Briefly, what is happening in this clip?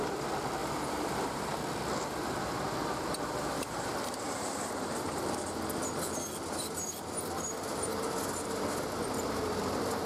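Small crawler bulldozer's diesel engine running steadily as the machine pushes dirt, its pitch wavering slightly with the load.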